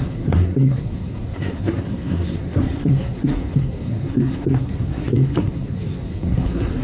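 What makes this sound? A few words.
wooden spoon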